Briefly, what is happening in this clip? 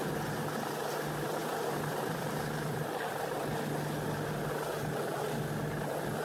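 Rescue helicopter hovering close overhead for a winch hoist, its rotor and turbine running loud and steady.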